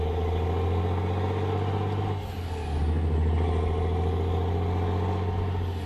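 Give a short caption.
Volvo F16 truck's 16-litre straight-six turbo diesel heard from inside the cab, pulling through the gears: the engine note climbs under load and drops at each shift, several times.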